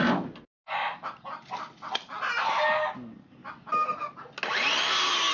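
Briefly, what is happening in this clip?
Chickens clucking in short, separate calls.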